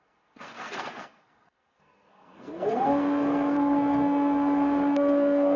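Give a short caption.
A few knocks and a rustle of handling.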